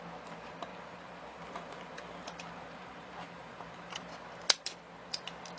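Scattered small clicks and taps of plastic packaging being worked off a small die-cast figure by hand, with two sharper clicks about four and a half seconds in.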